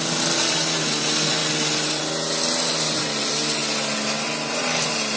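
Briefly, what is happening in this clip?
Cordless drill motor running steadily, spinning a wooden stick so that twine winds onto it.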